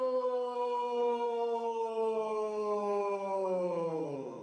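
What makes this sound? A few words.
chanting voice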